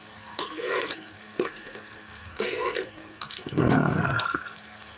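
Utility knife slitting the packing tape and plastic wrap of a parcel: a series of short scratchy cuts and crinkles, with a louder, duller rustle about four seconds in as the parcel is turned over.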